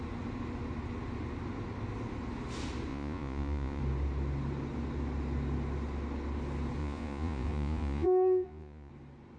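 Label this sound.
diesel train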